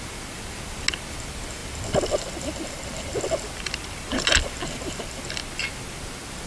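Underwater sound picked up by a towed underwater camera while trolling: a steady water hiss with two sharp clicks, about a second in and again about four and a half seconds in, and a few faint rattles between.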